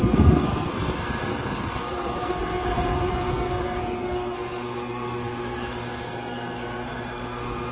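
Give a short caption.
Outdoor central air conditioner condenser units running: a steady compressor hum with the whir of the condenser fan, holding several fixed tones.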